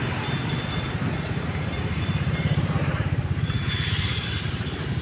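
Wind buffeting the microphone: a low, fluttering rumble with uneven swells in level.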